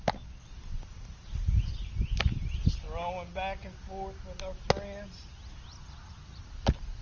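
A baseball smacking into leather gloves in a game of catch: four sharp pops about two seconds apart, over wind rumble on the microphone.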